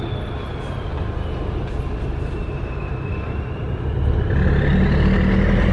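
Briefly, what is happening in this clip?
Volvo FH16 520's 16-litre straight-six diesel with an open exhaust pipe, heard from inside the cab: it pulls hard.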